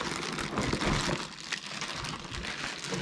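Clear plastic packaging bags crinkling and rustling as a hand blender and its attachments are handled and unwrapped from their box, with many small crackles and no pauses.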